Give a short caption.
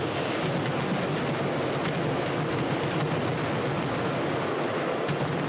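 Mascletà firecrackers by Pirotecnia Crespo detonating so densely that the bangs merge into one continuous, very loud din without a gap. This is the 'terremoto' barrage that closes a mascletà.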